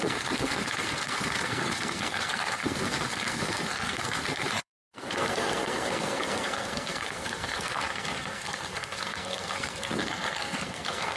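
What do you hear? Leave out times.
A large building fire burning.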